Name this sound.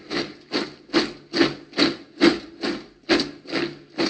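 TV soundtrack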